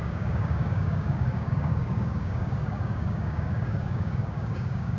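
Steady low outdoor rumble with a fainter hiss above it, unbroken throughout.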